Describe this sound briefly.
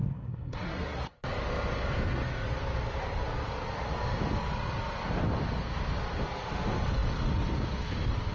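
Continuous motor-vehicle engine noise with faint voices underneath, swelling louder a few times.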